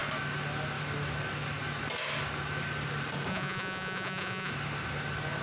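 Steady hum of commercial kitchen machinery. Two sharp metal clanks come right at the start as a pan pizza is tipped out of its metal pan with a pan gripper, then a short scraping rush about one and a half seconds in and one more knock a second later.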